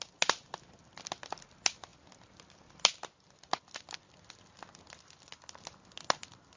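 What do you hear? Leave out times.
Fire crackling.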